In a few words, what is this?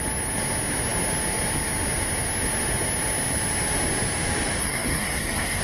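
RC airplane motor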